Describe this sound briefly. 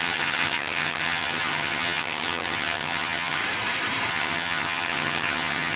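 Sawmill band saw headrig sawing lengthwise through a Merbau log, a steady loud hiss, with a few sharp knocks.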